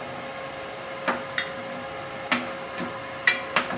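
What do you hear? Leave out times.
A steady hum from the switched-on welding machine.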